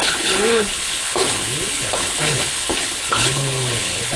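A metal spatula scraping and clicking irregularly against a metal wok as a ground chilli spice paste is stirred, the paste sizzling steadily in hot oil. The paste has fried until done.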